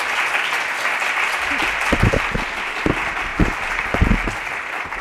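Audience applause that thins out near the end, with a few dull thumps partway through.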